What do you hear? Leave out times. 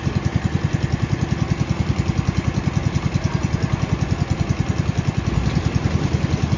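Kubota rice combine harvester's diesel engine running with a fast, even pulsing beat.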